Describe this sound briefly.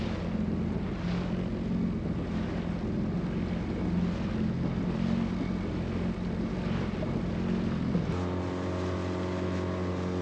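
Outboard motor of an inflatable dinghy running under way, with wind on the microphone and water rushing past the hull.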